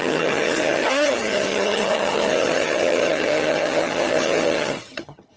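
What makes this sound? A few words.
immersion blender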